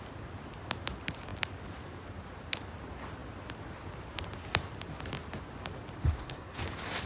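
Small campfire of dry twigs crackling, with scattered sharp pops and snaps. A brief stretch of rustling comes near the end.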